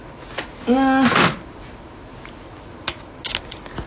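A woman's short voiced syllable ending in a sharp click, then a few light, quick clicks and taps of a smartphone being handled close to its own microphone.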